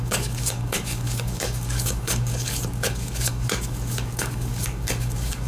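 A deck of angel cards being shuffled by hand: a run of irregular short clicks, a few a second, quieter than the talk around it.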